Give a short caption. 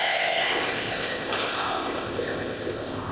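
Voices in a large sports hall.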